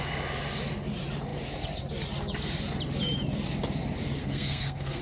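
Rubbing and scraping of a carbon fishing pole being handled while a hooked carp is played, coming and going in patches of hiss.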